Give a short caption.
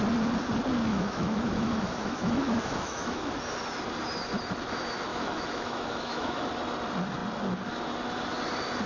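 Electric motor and propeller of an AXN foam FPV plane heard from the onboard camera, under heavy wind rush.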